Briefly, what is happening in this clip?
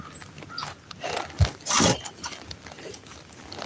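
A person chewing crunchy food close to the microphone: faint, irregular crunches and mouth clicks.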